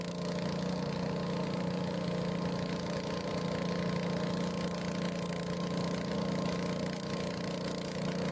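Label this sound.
tractor engine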